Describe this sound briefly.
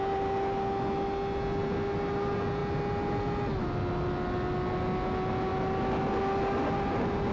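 Sportbike engine running at a steady, high drone while riding, over a constant rushing noise.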